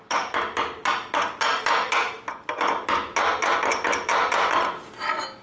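Steel cold chisel scraping and flicking weld spatter BBs off a steel angle-iron bracket welded with dual-shield flux core. Quick metallic clicks and scrapes, about three or four a second, each ringing briefly, with a short pause near the end.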